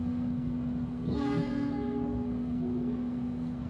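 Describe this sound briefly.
Passenger train coach interior while the train is running: a steady low rumble, with a steady hum after a brief cut.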